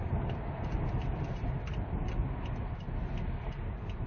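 Steady engine and road rumble inside the cab of a 2005 SsangYong Musso Sports diesel pickup, with the turn-signal relay clicking evenly about three times a second as the indicator is on for a U-turn.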